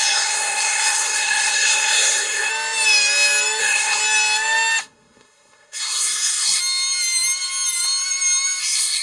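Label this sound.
power planer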